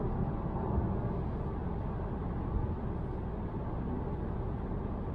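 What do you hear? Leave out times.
Steady tyre and wind noise inside the cabin of a Tesla Model 3 Performance driven at speed on a wet track. The electric car gives no engine note.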